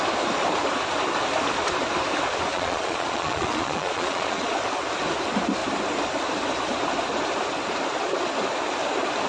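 Small rocky stream rushing steadily over a low cascade of rocks. One brief tap a little past the middle.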